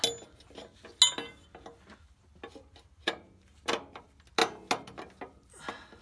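Irregular metallic clinks and knocks, about a dozen, some ringing briefly, as the bearing flange of a Case 1660 combine's straw chopper is worked by hand over the bearing and its mounting bolts while it is being seated.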